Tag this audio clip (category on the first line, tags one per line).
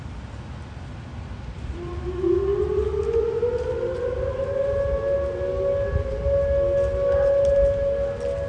Sound effects > Other mechanisms, engines, machines
city
disaster
drill
siren
test
tornado
warning